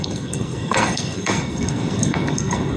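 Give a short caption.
Wooden skewers clicking and tapping against a plate as skewered chicken is turned in beaten egg: a string of light, irregular clicks.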